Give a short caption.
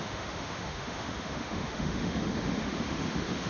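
Ocean surf breaking and washing ashore.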